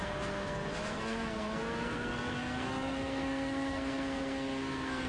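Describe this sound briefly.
Formula 500 race car's two-stroke, roughly 500cc snowmobile engine running steadily, heard from on board.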